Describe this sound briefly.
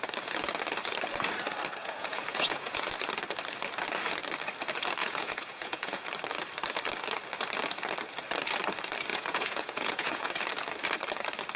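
Hatchet chopping and snapping small branches into firewood: a dense, irregular run of sharp cracks and crackles.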